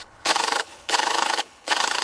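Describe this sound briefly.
Cordless drill driving a screw into a wooden post: two longer runs of the motor.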